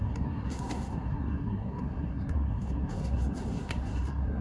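Light rubbing and small scattered clicks as the ring light's black tripod stand and coiled cable are handled in foam packaging, over a steady low hum.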